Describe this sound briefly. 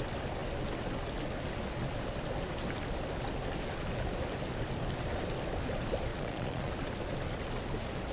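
A steady rushing noise like running water, unchanging throughout, with a few brief louder rustles scattered through it.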